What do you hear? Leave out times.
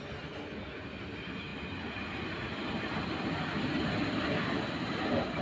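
PKP Cargo EU07 electric locomotive passing close by while shunting.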